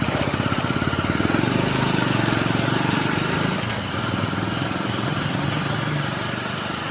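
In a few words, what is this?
engine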